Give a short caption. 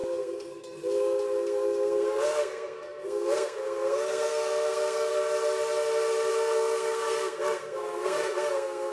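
Steam locomotive No. 98, a 4-4-0, blowing its chime whistle, a chord of several notes, in a series of long blasts with brief breaks.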